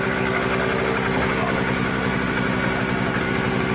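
A vehicle engine idling steadily: an even hum over a fast, regular firing pulse that does not change.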